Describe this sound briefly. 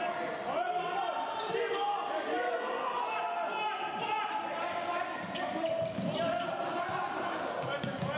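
Indoor futsal match: shouting voices echo through the hall, with the thuds of the ball being kicked and bouncing on the wooden court.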